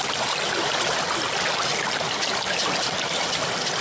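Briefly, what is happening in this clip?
Steady outdoor rushing ambience on a nest-camera microphone, like wind or distant running water.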